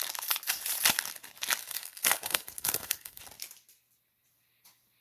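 Shiny wrapper of a 2021 Panini Prizm Draft Picks card pack being torn open and crinkled: a dense crackle of tearing and crumpling that stops about four seconds in. One small click follows near the end.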